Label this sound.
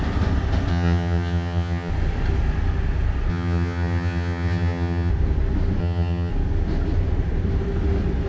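crawler tractor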